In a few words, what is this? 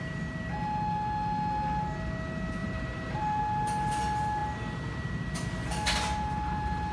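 crossing signal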